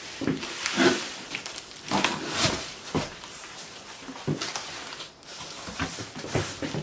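Cardboard boxes rubbing and scraping together in irregular scuffs as an inner box is worked out of its outer shipping carton.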